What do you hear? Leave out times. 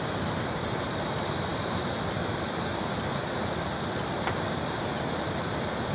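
Crickets trilling steadily over the continuous rush of a river.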